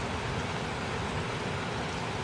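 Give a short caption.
Steady rain during a thunderstorm.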